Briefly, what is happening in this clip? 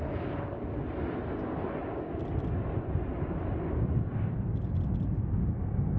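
A Boeing 747-8F's four GEnx turbofans at climb-out power.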